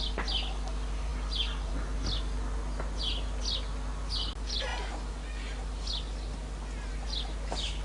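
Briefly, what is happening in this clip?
A small bird chirping over and over, short high falling chirps in quick runs, over a steady low hum.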